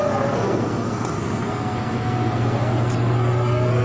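A heavy diesel engine runs over a steady low machinery hum. Its pitch falls away in the first second and climbs again near the end as it revs up and eases off under load.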